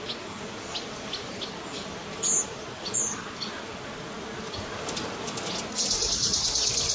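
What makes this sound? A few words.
insect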